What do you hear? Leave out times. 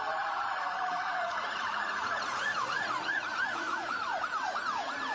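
Several emergency-vehicle sirens sounding at once.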